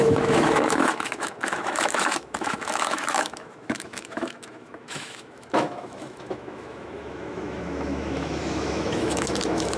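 Hands rustling a cardboard trading-card box and foil-wrapped card packs, with one sharp knock about five and a half seconds in. Near the end comes loud crinkling as a foil card pack is torn open.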